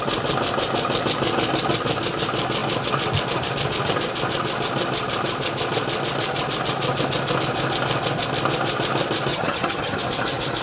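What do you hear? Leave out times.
Small single-cylinder model steam engine running on live steam at a steady speed, giving a rapid, even chuff-chuff rhythm. Steam hisses out around the poorly sealed joint between the unmachined frame and the cylinder and from the bottom of the cylinder.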